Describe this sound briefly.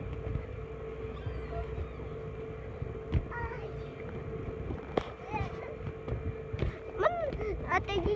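Steady hum and low rumble of an inflatable slide's electric air blower, holding one fixed pitch.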